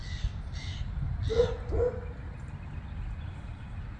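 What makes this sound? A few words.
bird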